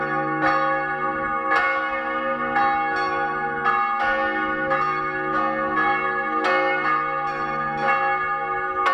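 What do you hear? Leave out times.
Several bronze church bells, cast by Alexander Buchner in 1924, swinging and ringing together close up in the belfry.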